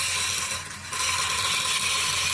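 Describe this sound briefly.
Wood lathe turning a small wooden vase while a hand-held turning chisel cuts it: a hissing scrape of shavings in repeated passes, broken by short pauses, over the steady low hum of the lathe.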